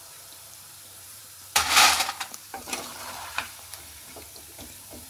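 Hot oil sizzling faintly in a kadai as a batch of fried butter murukku is lifted out on a ladle. About two seconds in, a sudden louder burst of sizzling and scraping from the ladle works in the oil, which trails off in scattered clicks and crackles.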